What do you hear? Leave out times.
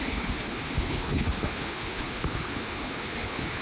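Flash-flood water pouring down a rocky hillside as a wide muddy waterfall and rushing along the ground below: a loud, steady rush of water.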